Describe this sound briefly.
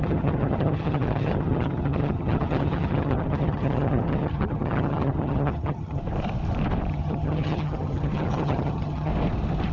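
Steady wind noise buffeting the microphone of a motorcycle-mounted action camera on the move, over the low rumble of the bike and the road.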